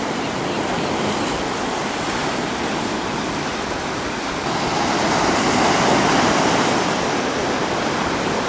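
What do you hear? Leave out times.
Ocean surf washing up a sandy beach among rocks.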